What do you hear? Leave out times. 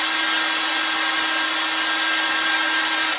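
Power drill spinning a degasser stick in a bucket of fermented wash, stirring out the dissolved gas before fining.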